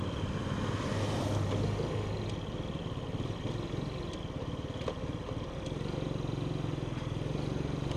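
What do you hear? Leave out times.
Keller Crono 110 moped's small single-cylinder four-stroke engine running at speed, with wind rushing on the helmet-level microphone.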